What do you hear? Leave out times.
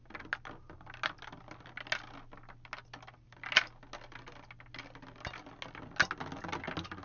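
A clear plastic tube filled with water and small red objects, tilted and handled close to the microphone: many irregular clicks and taps against the plastic, with water moving inside.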